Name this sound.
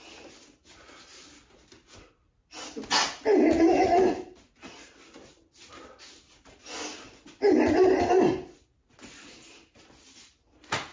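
man's voice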